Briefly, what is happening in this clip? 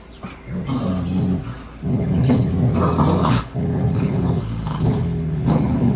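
Two Labrador retrievers play-fighting.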